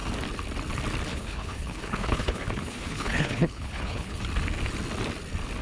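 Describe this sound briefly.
Canyon Spectral full-suspension mountain bike riding down a dirt forest trail: a steady, uneven rumble of tyres on dirt and wind on the on-bike microphone, with small clatters from the bike over roots and stones.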